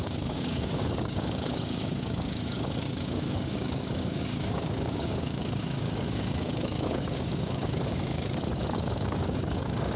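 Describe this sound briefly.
Motorized outrigger boat's engine running steadily while under way, with water rushing and splashing along the hull.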